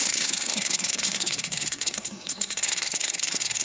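Spinning reel being cranked to bring in a hooked fish: a steady gritty whirr with fine rapid ticks, pausing briefly about halfway through.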